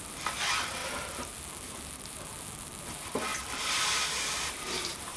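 Soft scratching of a pencil drawn along a straightedge on a wooden board, in short strokes with a light tap about three seconds in.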